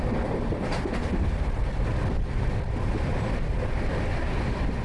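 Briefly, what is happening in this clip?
Jan Shatabdi Express passenger train running along the rails, heard from on board: a loud, steady noise heavy in the low end with the clatter of the wheels over the track.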